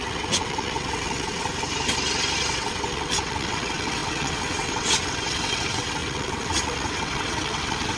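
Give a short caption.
Rice combine harvester running steadily in the field, an even engine hum with a steady whine over it. A few short clicks and knocks are scattered through.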